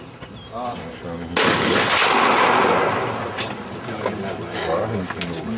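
A single loud trap shotgun shot about one and a half seconds in, breaking the clay target. It is followed by a broad rush of noise that fades out over about two seconds, and a few faint distant cracks later on.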